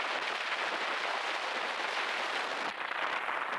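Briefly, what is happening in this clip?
Steady rushing, crackly noise of a car driving along a dirt track, picked up by a camera mounted on the outside of the car: wind on the microphone mixed with tyres rolling over the dirt and gravel.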